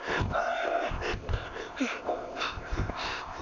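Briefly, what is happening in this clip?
A person's voice in short gasps and cries, over scuffling noise.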